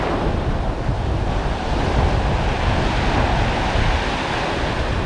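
Ocean surf breaking and washing on a sandy beach, with wind buffeting the microphone in uneven low gusts.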